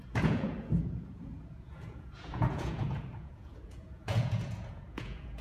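A metal hand truck clanking and thumping on a metal loading ramp as it is tipped out from under a stack of plastic chairs and pulled back down the ramp. There are about five knocks and rattles, the loudest about half a second in and again near the end.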